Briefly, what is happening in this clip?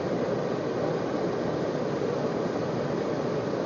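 Steady noise inside an idling car's cabin: an even, unchanging hum with no revving.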